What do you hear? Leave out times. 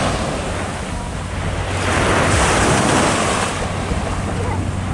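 Small waves washing up onto a sandy beach.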